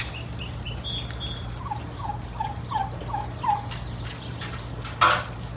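White domestic turkeys calling: a run of about six short, falling notes a little after two seconds in, with faint high chirps at the start and one brief, louder burst a little after five seconds.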